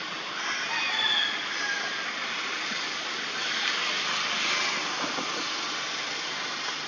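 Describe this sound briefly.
Outdoor ambience: a faint, steady hiss.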